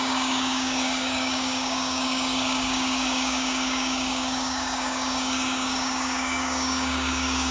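Einhell TE-CB 18/180 Li cordless battery air blower running steadily: a loud rush of air with a steady hum from its fan motor, blowing water off a car's paintwork.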